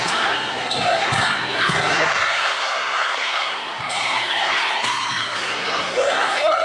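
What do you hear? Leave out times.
Volleyball rally in a large echoing gym: players and spectators calling out and shouting over one another, with the thuds of the ball being struck and hitting the court.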